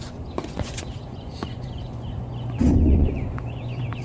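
Tennis ball struck on a serve and bouncing on the hard court: two sharp pops less than a second in. About three seconds in comes a brief loud low rumble, the loudest sound here, and small birds chirp in the background.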